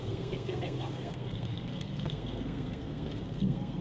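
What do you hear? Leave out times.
Food sizzling on a flat-top griddle: diced meat and onions, burger patties and eggs in steel ring molds frying steadily, with occasional sharp clicks and scrapes of a metal spatula on the steel plate.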